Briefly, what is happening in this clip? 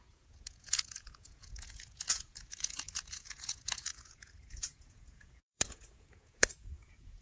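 Boiled balut (fertilised duck egg) shells being cracked and peeled by hand over a steel tray. Scattered sharp clicks and crackling as the shell breaks and bits drop onto the metal.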